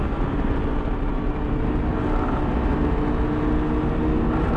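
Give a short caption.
Sport motorcycle's engine at a steady cruise, its pitch drifting a little up and down, under heavy wind rumble on the microphone.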